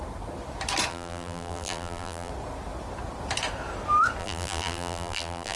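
Caulking gun being squeezed to lay beads of black sealant: a handful of faint, scattered clicks from the trigger and plunger, with a brief rising squeak about four seconds in.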